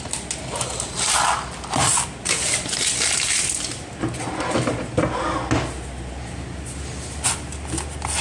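Crinkling and rustling of a single-serve mac and cheese cup's wrapper and lid being peeled off and handled, with scattered small clicks and two sharp knocks, about two and five and a half seconds in.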